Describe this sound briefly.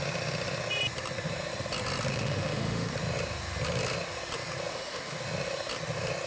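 Electric hand mixer running in a steel bowl, beating flour into a thick biscuit dough.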